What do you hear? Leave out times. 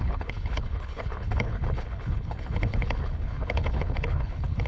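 Wind buffeting the microphone of a camera on a rider moving downhill, a constant low rumble, with a steady patter of small clicks and rattles from an electric unicycle's tyre running over loose gravel and rocks.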